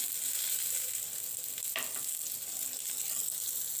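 Pointed gourd, potato and carrot pieces sizzling as they fry in oil in a nonstick pan, stirred with a spatula. One sharp tap of the spatula on the pan about two seconds in.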